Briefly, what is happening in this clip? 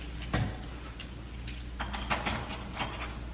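Folding utility wagon loaded with grocery bags rolling over hallway carpet: a low rumble with scattered knocks and rattles from the frame and load.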